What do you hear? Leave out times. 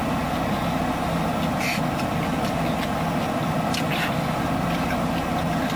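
Steady hum inside a car's cabin with the engine running, and scattered small clicks and rustles of someone eating.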